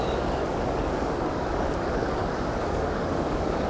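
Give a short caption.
Water running steadily over a low dam weir, a continuous rushing noise with a low rumble underneath.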